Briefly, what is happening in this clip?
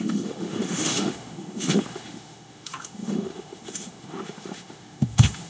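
Firewood being split with an axe on a chopping block in the snow: faint crunching and small knocks as the log is set up.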